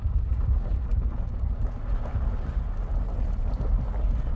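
A car driving slowly on a gravel road, heard from inside the cabin: a steady low rumble of engine and tyres on the road.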